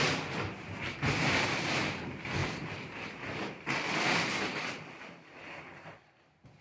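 Thick plastic protective sheet rustling and crinkling as it is pulled and handled over covered furniture, in three loud spells, dying away near the end.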